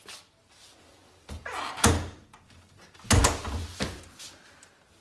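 Practice-room door being pushed shut and banging against its frame twice, about a second apart, with a lighter knock after. The latch does not catch and the door springs back open.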